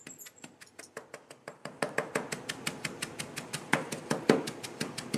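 Hand ramming tool tapping rapidly on damp green sand, packing it into a small wooden flask: a quick run of taps, several a second, getting louder about one and a half seconds in.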